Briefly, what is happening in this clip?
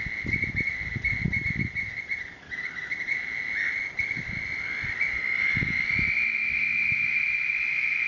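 A chorus of frogs trilling after a long rain, a continuous high-pitched drone.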